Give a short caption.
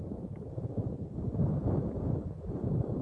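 Wind buffeting a camcorder microphone outdoors.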